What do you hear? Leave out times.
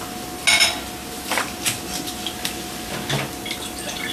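Scattered clinks and knocks of dishes and a drinking glass being handled, over a steady faint hum.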